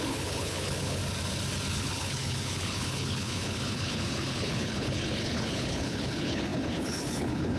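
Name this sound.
freight train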